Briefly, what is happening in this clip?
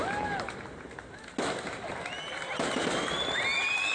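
Fireworks display: a dense, continuous run of crackling pops and bangs.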